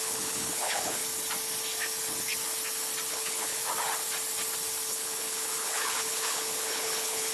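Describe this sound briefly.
Pressure washer running with a steady pump hum under the hiss of its jet, rinsing snow foam off a car's paintwork.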